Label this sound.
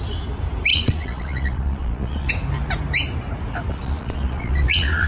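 lorikeet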